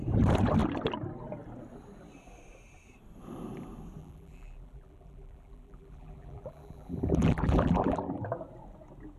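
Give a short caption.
Scuba diver breathing underwater through a regulator.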